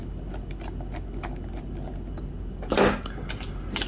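Small light clicks and ticks of a hex driver and tiny screws being worked into a plastic RC crawler wheel, with a loud, short crinkle of a plastic parts bag about three seconds in and a smaller one near the end.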